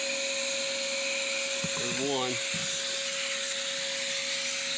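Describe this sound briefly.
Vacuum motor running loud and steady with a constant high whine, kept on to suck up small hive beetles from an open beehive.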